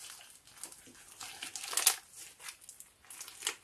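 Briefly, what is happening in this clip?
Hands stretching, folding and squeezing homemade black slime made from glue, shoe cream, shaving foam and detergent, and studded with small silver beads. The slime gives a dense, irregular run of sticky crackles and small pops.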